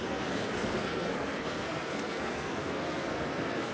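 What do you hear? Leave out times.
Ocean surf washing onto a beach.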